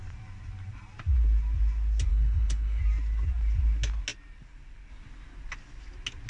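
Audi MMI control buttons and knob clicking, about eight sharp separate clicks as the infotainment screen is switched between menus. A low rumble starts about a second in and stops about four seconds in.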